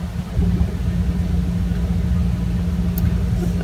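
Steady low hum with a rumble underneath.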